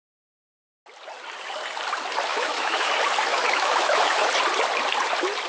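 Silence, then about half a second in, running water starts suddenly, a rushing, babbling stream sound that grows louder and holds steady.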